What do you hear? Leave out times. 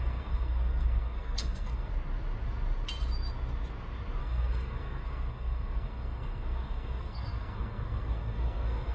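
A steady low hum with a few sharp, light clicks on top.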